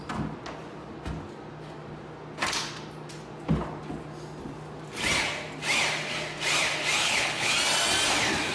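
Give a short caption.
Corded paddle mixer drill stirring drywall joint compound in a five-gallon bucket. It starts in a few short bursts.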